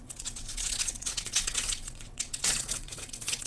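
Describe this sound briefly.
Foil wrapper of a Topps Chrome Champions League trading-card pack crinkling and tearing as it is pulled open by hand.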